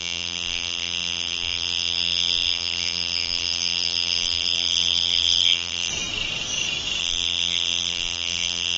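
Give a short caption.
Forest ambience of insects chirping in chorus, faint and high-pitched.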